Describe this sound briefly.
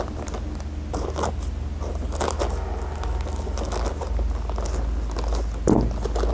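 A plastic courier mailer bag being cut open with scissors and handled: scattered snips, clicks and soft plastic crinkling.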